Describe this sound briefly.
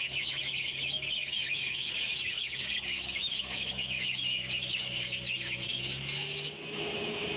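JCB tracked excavator's diesel engine running under load with a loud, continuous high-pitched squeal that wavers slightly in pitch, typical of the steel tracks and undercarriage as the machine travels. The engine note shifts a few times as the machine works.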